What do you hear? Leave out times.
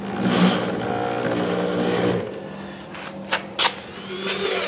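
Power drill driving screws into the wooden brooder and its stand.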